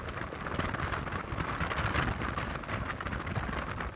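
Wind buffeting the microphone on an exposed hillside: a loud, steady rushing rumble full of rapid, irregular crackles.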